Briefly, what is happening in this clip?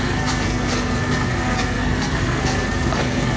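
Small portable generator engine running with a steady hum, over the sizzle of butter on a hot flat-top griddle.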